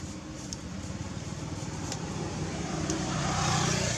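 Low rumble of a passing motor vehicle, growing steadily louder and peaking near the end.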